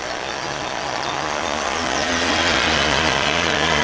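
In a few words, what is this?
vehicle engine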